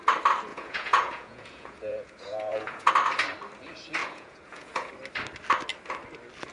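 People talking, with sharp clinks at irregular intervals, roughly one a second.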